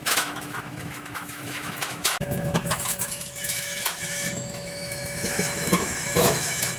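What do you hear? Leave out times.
Scattered knocks and clicks from climbing an aluminium stepladder and pushing up a ceiling tile, over a steady machine hum.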